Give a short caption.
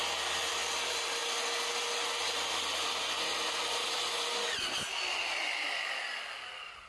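Electric circular saw starting with a quick rising whine.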